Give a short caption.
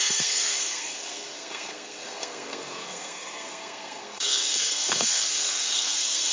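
Handheld angle grinder with a sanding disc sanding a carved wooden vase. The motor gives a high whine that wavers in pitch as the disc is pressed into the wood, over the scratchy hiss of abrasive on wood.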